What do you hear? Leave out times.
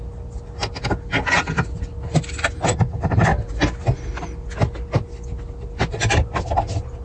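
Scattered clicks, scrapes and metal knocks of a flat steel mounting bracket being gripped with pliers and bent by hand in a bench vise, over a faint steady hum.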